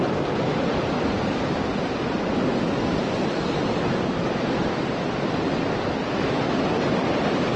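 Ocean surf breaking and washing ashore, a steady rushing noise.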